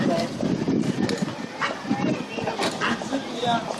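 A man crying out loud in short, broken bursts of sobbing.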